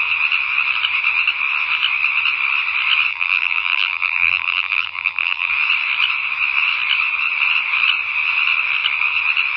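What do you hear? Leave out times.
A steady chorus of frogs calling at night: dense, fast overlapping trills that go on without a break.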